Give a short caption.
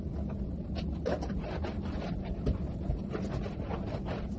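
Scattered small knocks and clicks of household things being handled.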